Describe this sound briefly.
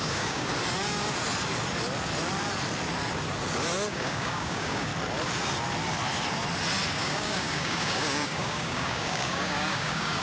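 Hundreds of enduro and motocross bikes running at once in a massed race field: a loud, continuous engine din, with single bikes revving up and down within it.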